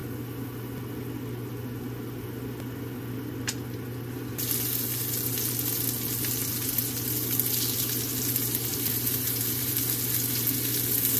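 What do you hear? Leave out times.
A steady low mechanical hum throughout.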